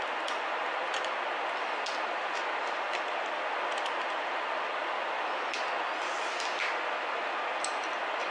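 Scattered small clicks and taps of tweezers, a screwdriver and fingers on a laptop's internal parts and hard drive, over a steady hiss.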